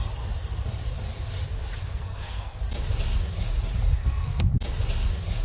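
Hand-pump garden pressure sprayer misting water, a hiss of spray that swells and fades in several stretches.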